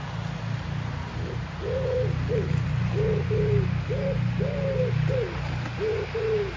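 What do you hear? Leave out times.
Pigeon cooing.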